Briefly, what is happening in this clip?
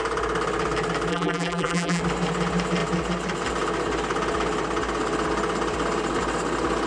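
Pillar drill press running with a 16 mm bit, drilling into a metal workpiece clamped in a vice: a loud, steady machine noise.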